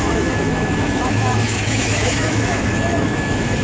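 Steady splashing of small fountain jets in a shallow pool, with a background murmur of many people's voices.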